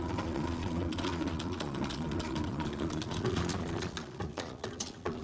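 Wheeled hospital stretcher rolling along a corridor, its frame and castors rattling with dense irregular clicks over a low hum.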